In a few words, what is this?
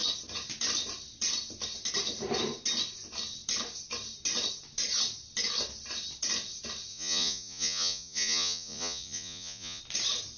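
spatula scraping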